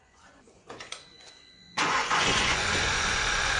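A few faint clicks, then about halfway through a VW/Audi EA888 2.0 TFSI four-cylinder turbo petrol engine comes in abruptly, running at idle, loud and steady. It is the shaking, misfiring engine, which has a faulty ignition coil pack with a misfire detected on cylinder 3.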